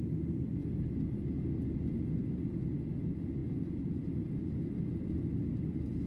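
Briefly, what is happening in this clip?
Cabin noise of a Boeing 737-800 in the climb, heard from a window seat: its CFM56-7B engines and the airflow make a steady low rumble, with a faint high whine above it.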